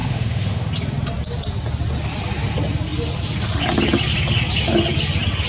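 A plastic water bottle handled by a macaque: two sharp crackles about one and a half seconds in, then softer crinkling and knocking about four to five seconds in as the bottle is pulled onto its lap. A steady low hum runs underneath.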